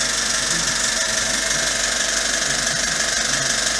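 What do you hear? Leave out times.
Historic FC1 cinema projector's mechanism running steadily on a mechanical test run.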